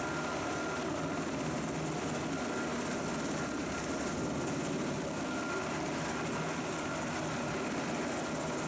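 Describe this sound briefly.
U.S. Coast Guard MH-60T Jayhawk helicopter running on the ground with its rotors turning. Its twin turboshaft engines give a steady high whine over the rotor noise.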